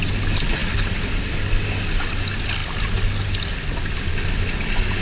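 Water lapping and sloshing around a small boat, over a steady low rumble, with a few faint splashes.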